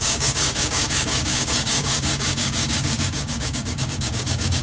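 Sandpaper rubbed by hand back and forth along a steel knife blade in quick, even strokes, several a second, with a scratchy hiss. The paper is 150 grit, which is too fine to cut the blade well.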